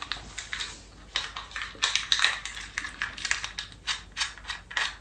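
A run of faint, irregular plastic clicks and taps from a plastic drywall electrical box being handled and worked with the fingers.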